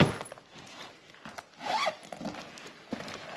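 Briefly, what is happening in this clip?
Knocks and bumps from a large soft suitcase being moved and handled, with the rasp of its zipper being pulled.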